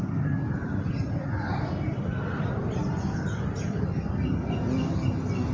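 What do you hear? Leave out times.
Birds chirping faintly in short high calls over a steady low background noise.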